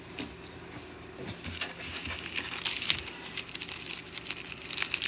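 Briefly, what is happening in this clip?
A trading card pack's wrapper being torn open and crinkled by hand.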